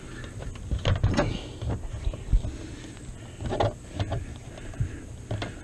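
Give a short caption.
Pop-up camper canvas being worked by hand into the metal channel along the door frame: fabric rubbing and scraping, with irregular knocks and thumps.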